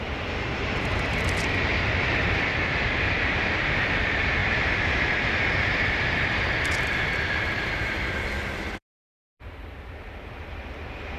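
Tokaido Shinkansen high-speed train passing at speed on a viaduct: a loud, steady rush of air and wheel noise with a high hiss that sinks slightly in pitch as it goes by. About eight and a half seconds in it cuts off abruptly, and a new, quieter rush begins to rise as the next train approaches.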